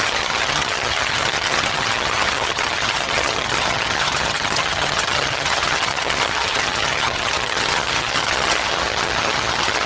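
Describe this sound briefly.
Steady heavy rain pattering on an umbrella overhead and falling on the sea, a dense even hiss of drops.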